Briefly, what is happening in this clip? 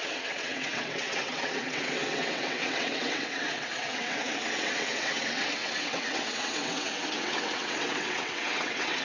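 Battery-powered Plarail toy train running along plastic track.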